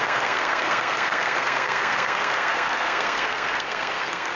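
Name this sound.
applause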